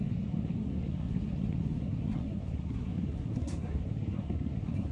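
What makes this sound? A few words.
machinery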